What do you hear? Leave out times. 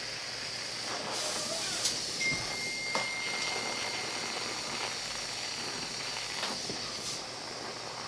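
Brazing torch flame burning with a steady hissing rush as it heats a copper tubing joint.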